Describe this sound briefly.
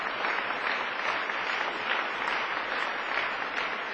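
Concert audience applauding: many hands clapping in a steady, dense patter that neither builds nor dies away.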